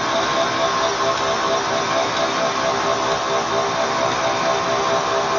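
Air-driven 40,000 RPM grinding spindle of a Moore No. 3 G18 jig grinder running, a steady air hiss with several steady whining tones held level throughout.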